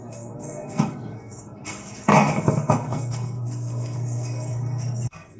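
Aluminium steamer pot and its lid clanking as a plastic-wrapped spam mould is lifted out and the lid put back: one sharp knock about two seconds in and a lighter clank just after, over a steady low hum.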